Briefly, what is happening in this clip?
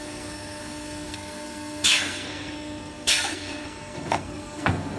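Extrusion blow moulding machine running with a steady hum that carries two steady tones.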